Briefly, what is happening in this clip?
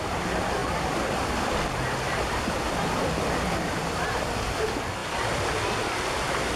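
Steady rushing of splashing, falling water from a water-park splash-pool fountain, with children's voices and a few high squeals in the background.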